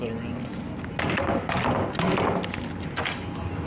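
A quick series of six or seven sharp knocks, pounding on a wooden room door, starting about a second in and lasting about a second and a half.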